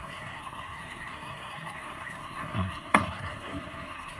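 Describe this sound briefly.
Thick sauce bubbling in a frying pan around a whole chicken as it simmers and reduces.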